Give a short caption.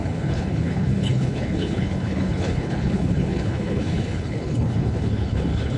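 Busy city street traffic: a steady rumble of passing vehicles.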